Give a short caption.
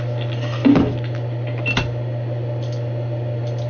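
Camera-recorded room audio played back over a steady low hum.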